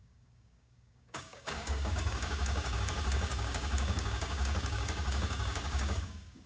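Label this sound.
car engine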